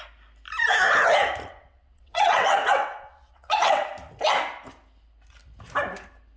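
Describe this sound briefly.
French bulldog barking in play, about six short barks with pauses between.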